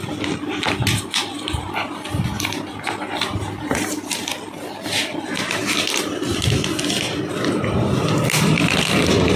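Hands handling packaging and an Apple Magic Keyboard folio: scattered light taps and rustles of cardboard and plastic wrap, with a sharp click about eight and a half seconds in followed by a stretch of crinkling.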